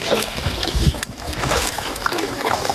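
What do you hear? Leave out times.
A double-bladed kayak paddle dips and pulls through river water, with irregular splashes and drips off the blades.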